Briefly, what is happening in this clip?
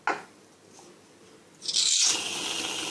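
Aerosol foam can spraying.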